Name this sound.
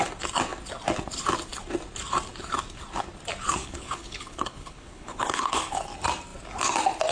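ice chewing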